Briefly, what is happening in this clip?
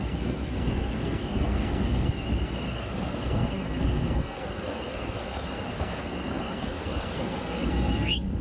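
Steady whine and rumble of jet airliner turbines on an airport apron, with several high tones held level over a rough low rumble.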